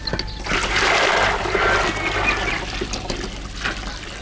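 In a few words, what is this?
rooster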